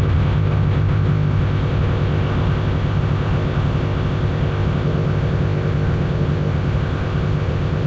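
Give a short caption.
Fiat Panda cruising at motorway speed, heard from inside the cabin: a steady low drone of engine, tyres and road, with a faint steady hum above it.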